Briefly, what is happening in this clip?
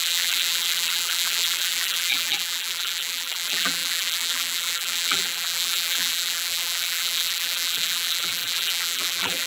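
Chicken and vegetables sizzling steadily in a nonstick wok, the dark oyster-and-soy sauce just added. A spatula knocks and scrapes against the pan now and then as the stir-fry is tossed.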